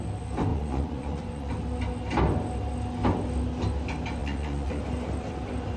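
Farm tractor engine running steadily under manoeuvring, with a few sharp knocks from the front loader gear, the loudest about two seconds in.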